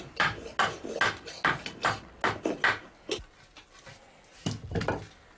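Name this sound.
hammer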